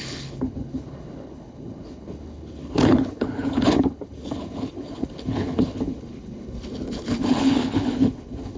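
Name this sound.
push camera cable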